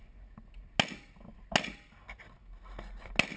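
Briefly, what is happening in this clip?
Rifle shots fired one after another, about twenty sharp cracks with uneven gaps, some single and some in quick pairs.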